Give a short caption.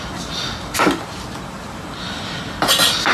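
Kitchen knife slicing an apple on a wooden chopping board: irregular knocks of the blade against the board, a dozen or so with uneven gaps, some close together, with light scraping between them.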